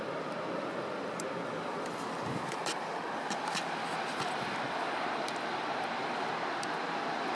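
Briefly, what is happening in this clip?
Steady rush of surf breaking on a sandy beach, with a few short, sharp clicks scattered through it.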